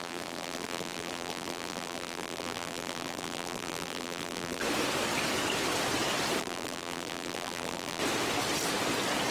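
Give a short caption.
A small shallow stream running over stones, making a steady watery rush.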